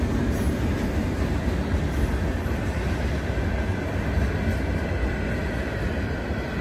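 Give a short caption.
Freight train of container and tank cars rolling steadily past at a grade crossing: a continuous loud rumble and clatter of wheels on rail.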